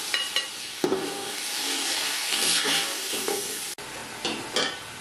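Hot oil with fried onions and masala sizzling as the thin chicken marinade juice is poured into the pot; the sizzle jumps up about half a second in. It breaks off abruptly near the end, followed by a few light knocks.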